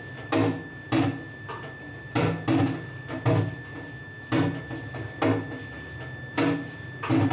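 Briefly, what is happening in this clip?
A yellow-crested white cockatoo flapping its wings hard, heard as a string of dull thumps and flutters in quick clusters of two to four, with short pauses between.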